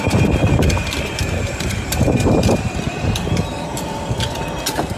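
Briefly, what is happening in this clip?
Children's battery-powered ride-on toy cars running on concrete.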